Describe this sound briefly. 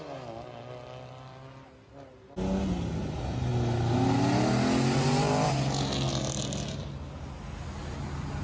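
Several cars accelerating away one after another, engines revving up and easing off as each pulls past.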